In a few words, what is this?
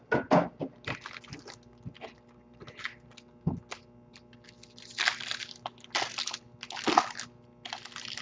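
card pack wrapper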